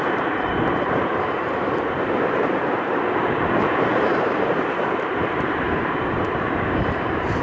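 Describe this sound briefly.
Boeing 737-800's twin CFM56-7B turbofan engines at takeoff thrust as the jet lifts off and climbs away.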